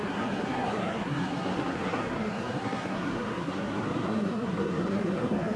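Breaking surf and churning whitewater with wind on the microphone. Under it, a small boat's outboard motor runs at a steady pitch.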